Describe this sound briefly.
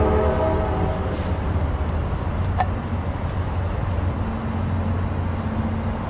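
Steady low rumble of a vehicle engine running.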